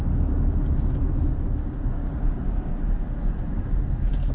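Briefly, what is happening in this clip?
A car driving on a city road: steady low rumble of engine and tyres on the road.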